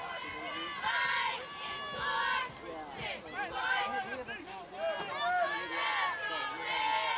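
Football game crowd of spectators and sideline players, many voices calling out at once, with a few louder shouts standing out.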